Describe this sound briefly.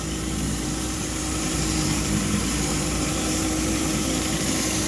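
Hot-water pressure washer at 4,000 PSI running steadily: an engine-driven pump's drone under the hiss of a flat rotary surface cleaner spraying over concrete. The hiss rises and falls as the cleaner is moved.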